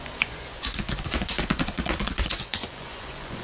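Typing on a computer keyboard: a quick run of keystrokes starting about half a second in and stopping about two seconds later.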